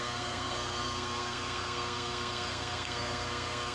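Brown & Sharpe 1024U universal cylindrical grinder running with its headstock turning and its hydraulic table traversing: a steady machine hum made of several steady tones. A single light click comes about three seconds in.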